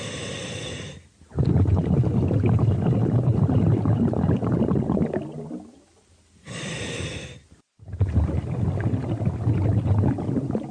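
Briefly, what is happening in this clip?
Scuba diver breathing through a regulator underwater: a short hiss of each inhalation through the demand valve.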